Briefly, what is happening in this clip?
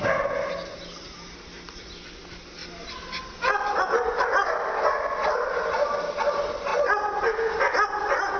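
Dogs barking in quick runs of short, sharp barks while playing.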